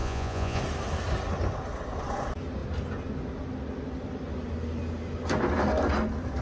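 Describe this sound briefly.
Heavy diesel earthmoving machinery running steadily under load: a crawler bulldozer pushing broken rock, with rocks knocking and scraping throughout.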